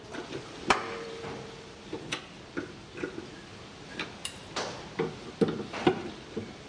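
Metal clinks and knocks of a 17 mm socket wrench being fitted to and worked on the nut of a rear anti-roll bar end link. There is one sharp clank about a second in that rings briefly, then a string of irregular lighter clicks.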